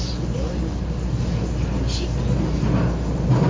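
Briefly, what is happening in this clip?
Vienna U-Bahn train running underground, heard from inside the carriage: a steady low rumble with wheel and track noise.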